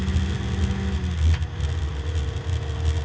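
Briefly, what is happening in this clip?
Porsche 924 race car's four-cylinder engine running hard, heard from inside the cabin.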